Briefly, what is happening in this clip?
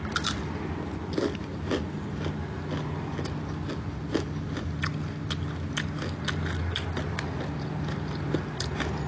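A person chewing and biting into crunchy fried food, with many small, irregular crunches and mouth clicks.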